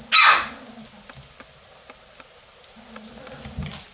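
Golden retriever puppies about three weeks old play-fighting: one short, sharp bark about a third of a second in, the loudest sound, with low puppy growls at the start and again near the end.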